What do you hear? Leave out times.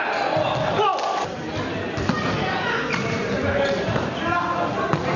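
Light volleyball game in a gym: players shouting and calling across the court, with a few sharp hits of hands on the soft plastic ball.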